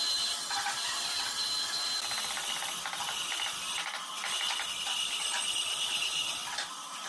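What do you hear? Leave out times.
Bandsaw cutting a thick pine board along a curved line: a steady high-pitched hiss and whine from the blade in the wood, with occasional short ticks.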